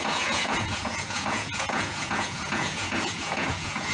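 A plastic spatula stirring milk and sugar in a nonstick pan, with repeated irregular strokes and scrapes against the pan over a steady sizzling hiss of the mixture heating as the sugar melts.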